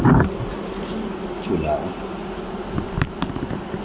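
Honeybee colony buzzing steadily from an open, crowded hive. Knocks in the first half second and two sharp clicks a little past three seconds as a wooden frame is worked loose and lifted out.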